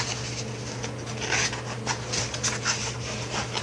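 Pages of a paperback coloring book being turned and handled: a string of soft paper rustles and flicks.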